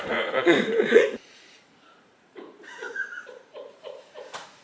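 A man laughing heartily, cut off abruptly under one and a half seconds in. About a second later come fainter, short broken laughs.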